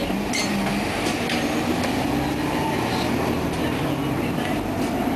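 Diesel bus heard from inside the cabin while under way: the Cummins ISL9 engine and ZF EcoLife automatic transmission of a 2012 Nova Bus LFS run with a steady hum whose tone climbs a little over the stretch. There are a couple of light rattles from the body.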